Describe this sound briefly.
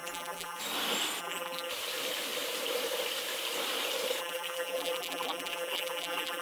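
Steady outdoor background noise, like running water, with a few faint, short, high-pitched chirps from small wild birds.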